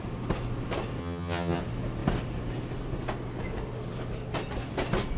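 Train running, with a steady low hum and irregular sharp clacks of the wheels over rail joints.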